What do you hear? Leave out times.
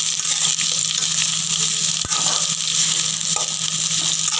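Sliced brinjal and onion sizzling in hot oil in a kadai as they are stirred with a spatula, a steady frying hiss with a few light clicks of the spatula against the pan.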